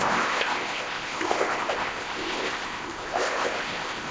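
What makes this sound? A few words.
water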